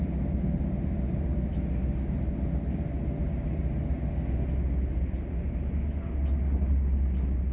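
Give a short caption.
Passenger train running at speed, heard from inside the carriage.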